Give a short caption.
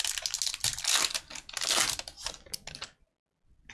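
Foil trading-card pack wrapper being crinkled and torn open. It starts as faint rustling.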